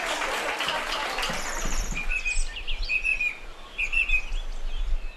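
Birds chirping in short repeated calls from about one and a half seconds in, over a steady low rumble.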